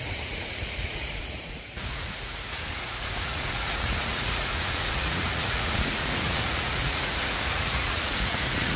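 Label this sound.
ambient noise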